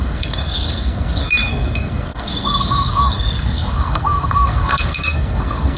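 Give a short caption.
A spoon clinking several times against small bowls and a clay mortar as sauces are spooned in.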